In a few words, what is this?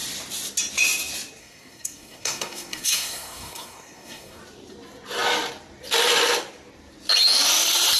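marble cutter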